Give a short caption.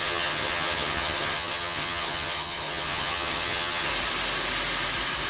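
Milk poured into a hot wok of sugar-coated fried vermicelli, sizzling and hissing steadily as it hits the pan.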